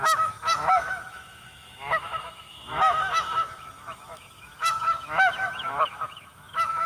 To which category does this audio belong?
Sound effects > Animals